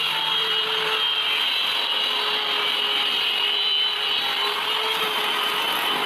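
Table saw running steadily, its blade cutting through a curved wooden workpiece pushed along a sled.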